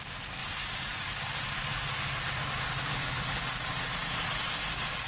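Homemade bacon frying on a Little Griddle flat-top over a gas grill, the sizzle growing steadily louder as the strips heat, with a low steady hum underneath.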